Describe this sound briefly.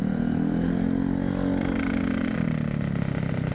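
Yamaha RX-King's two-stroke single-cylinder engine running while riding, its pitch rising and falling several times as the throttle is opened and eased off.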